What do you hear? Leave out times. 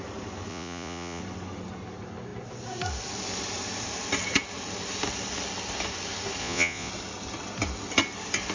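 Bell pepper and onion strips sizzling in a stainless steel frying pan.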